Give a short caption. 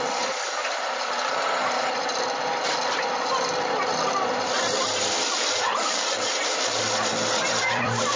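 Wood lathe running.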